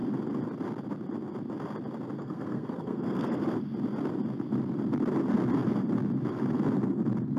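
Strong wind buffeting the nest camera's microphone: a steady low rushing that grows louder about halfway through.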